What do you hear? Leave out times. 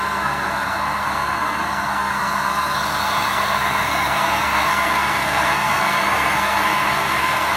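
Simulated DF11 diesel locomotive engine from a LokSound v4 sound decoder, played through a small woofer speaker.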